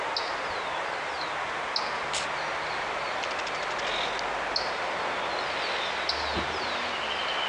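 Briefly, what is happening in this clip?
Fork-tailed flycatcher calling.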